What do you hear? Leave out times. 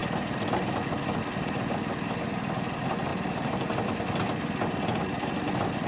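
Pasquali SB30 two-wheel tractor's engine running steadily while the tractor drives along with a trailer, heard close up from onboard.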